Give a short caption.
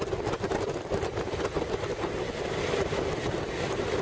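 Honda Gold Wing motorcycle heard from the seat, pulling away and accelerating through the gears.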